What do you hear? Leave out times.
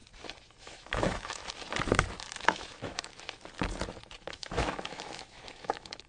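Blocks of gym chalk crushed and crumbled by hand.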